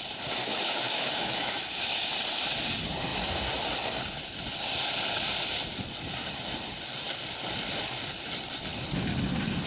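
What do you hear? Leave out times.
Skis scraping and carving over packed snow on a downhill run.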